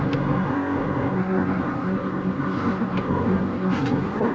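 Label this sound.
toilet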